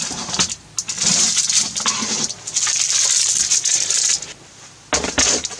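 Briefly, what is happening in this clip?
Plastic storage boxes and bags being rummaged through and pulled from a cabinet shelf.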